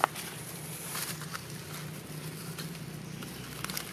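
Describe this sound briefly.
Dry leaf litter rustling and crackling with scattered sharp clicks as macaques shift about on it, over a steady low hum.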